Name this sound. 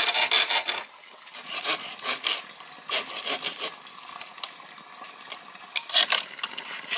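hand tool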